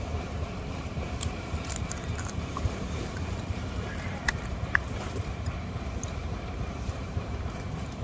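Steady low outdoor background rumble with a few scattered sharp clicks, two slightly louder ones about four and a half and five seconds in.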